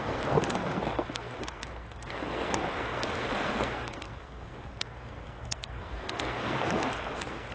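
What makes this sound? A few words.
campfire and waves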